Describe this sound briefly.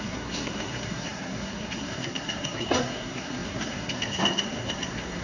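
Wooden spatula stirring potato and peas masala in a clay pot, with a few soft scrapes and knocks against the pot. Faint high chirping repeats in the background.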